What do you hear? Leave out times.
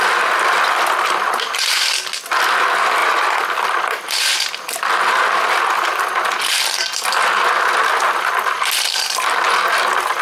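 Tap water running into a plastic basin while hands rub and scrub a mass of snails in it. The shells clatter and clink against each other amid the splashing.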